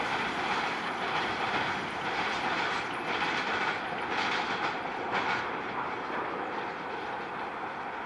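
Freight train's open wagons rolling away, their wheels rumbling and clattering over the rails, slowly fading. A few louder clatters about halfway through.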